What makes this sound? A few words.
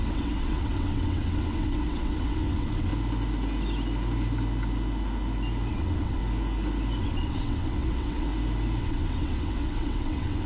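hum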